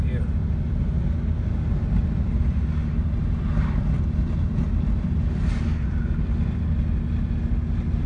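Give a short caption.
Steady low road and engine noise inside the cabin of a car driving at speed, even in level throughout.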